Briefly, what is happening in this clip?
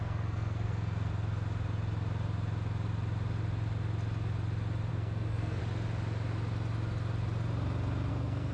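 Honda Rebel 500's parallel-twin engine running steadily at cruising speed in sixth gear, heard from the rider's seat with steady wind and road rush.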